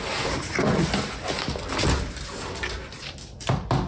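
Handling noise as a metal honeycomb laser-bed platform is lifted out of its cardboard box: soft rustling with a few dull knocks, including two close together near the end.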